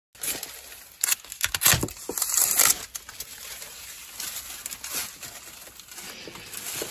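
Two or three sharp knocks about one and a half to two and a half seconds in, then faint rustling and light tapping, with a few more small knocks near the end.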